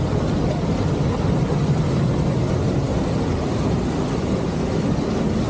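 Loud, steady rush of a waterfall pouring down into churning white water.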